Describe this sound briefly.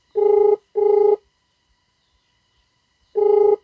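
Mobile phone ringback tone heard over the phone's speaker.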